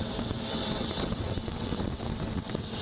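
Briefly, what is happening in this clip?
Quadcopter drone's propellers humming steadily overhead, with a 2.6-class diesel pulling truck's run heard under them.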